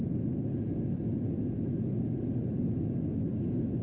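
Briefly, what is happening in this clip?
Steady low rumble of Boeing 737-800 cabin noise in flight, engine and airflow noise heard from a passenger seat.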